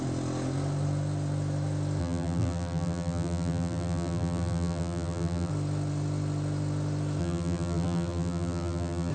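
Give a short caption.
Turbocharged Subaru BRZ's 2.0-litre flat-four engine idling steadily just after start-up.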